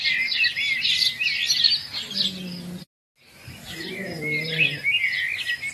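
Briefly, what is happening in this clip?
A dense chorus of small birds chirping.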